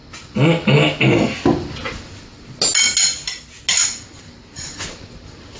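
Metal spoon clinking and scraping against a white bowl while eating, a handful of sharp clinks around the middle, with a short murmur of voice a little after half a second in.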